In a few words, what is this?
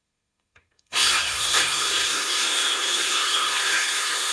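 circular saw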